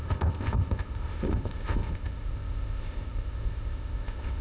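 A few knocks and handling noises as objects are reached for and moved about on a shelf, the loudest just under a second in, over a steady low hum.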